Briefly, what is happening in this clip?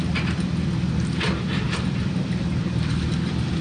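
Boat's outboard motor running steadily at low speed, growing slightly louder, with scattered light clicks and knocks over it.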